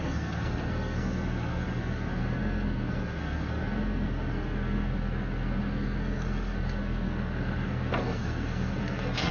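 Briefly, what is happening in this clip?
Compact excavator's diesel engine running steadily, its pitch shifting slightly as the hydraulics work the bucket and thumb to drag a log off a trailer.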